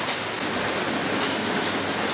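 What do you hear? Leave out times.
Ice-cream bar packaging machinery running steadily, an even mechanical din from the film-fed wrapping line with a faint high whine over it.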